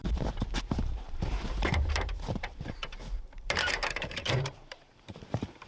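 Footsteps crunching in snow and scattered knocks from handling a metal ammo can on wooden skids, with a louder crunch about four seconds in. A low wind rumble on the microphone fades out near the end.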